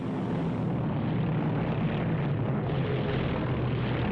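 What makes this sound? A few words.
aircraft engine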